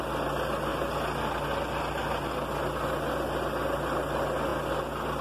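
Semi-truck's diesel engine idling steadily.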